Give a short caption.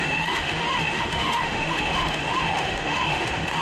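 Baitcasting reel being cranked steadily on a retrieve: a faint gear whir that wavers with each turn of the handle.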